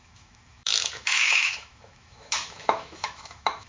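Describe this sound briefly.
Ratchet-type piston ring compressor being tightened around a piston, its ratchet clicking in two short spells.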